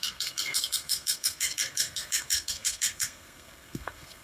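A small tube of LipSense liquid lipstick being shaken hard, rattling in a quick even rhythm of about six clicks a second. The shaking stops abruptly about three seconds in.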